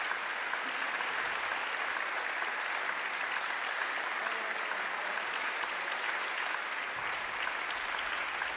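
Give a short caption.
Audience applauding steadily after a concert.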